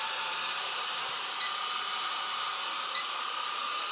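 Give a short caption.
Blade SR 120 micro RC helicopter in flight.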